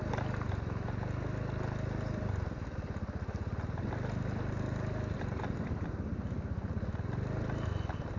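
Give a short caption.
Honda scooter engine running while riding at low speed, its note dropping and climbing again several times as the throttle is eased and reopened.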